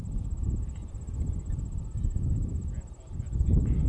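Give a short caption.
Wind buffeting the microphone in uneven low gusts, with a faint steady high-pitched whine above it.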